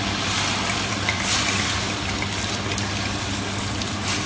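Red wine poured in a steady stream from a bottle into a large stainless-steel pot of caramelized onions.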